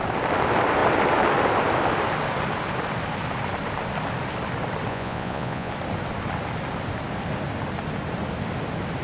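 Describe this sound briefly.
Waves washing on the shore, with wind blowing across the microphone.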